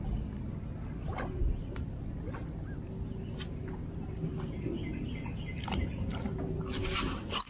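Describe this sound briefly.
Lake water sloshing and lapping around a swimmer over a steady low hum, with scattered small knocks and splashes.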